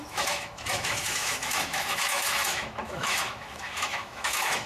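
Irregular rustling and clicking of a bundle of plastic string lights being handled and unwound.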